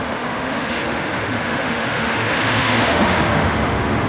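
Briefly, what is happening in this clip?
City street traffic: cars driving past.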